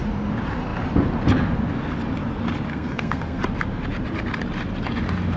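Handling noise as in-ear earphones with a braided cord are fumbled and packed into a small cardboard box: light clicks and knocks, a couple of louder ones about a second in, then scattered small clicks later, over a steady low background hum.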